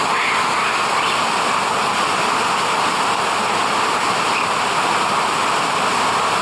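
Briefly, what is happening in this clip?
Mountain stream rushing over boulders and small cascades, a steady loud rush of water.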